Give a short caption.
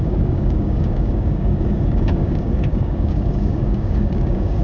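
Inside a car's cabin as it drives slowly along a gravel track: a steady low rumble of engine and tyres on gravel, with occasional short clicks from stones.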